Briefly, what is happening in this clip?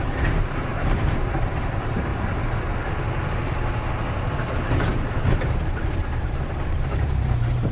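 Tata 3118 twelve-wheeler truck heard from inside its cab while driving: the diesel engine running steadily under the rumble of road noise, with a few short knocks and rattles.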